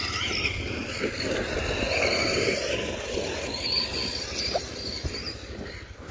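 Arrma Senton RC short-course truck's electric motor whining, its pitch rising and falling with the throttle. It is loudest one and a half to two and a half seconds in and fades toward the end.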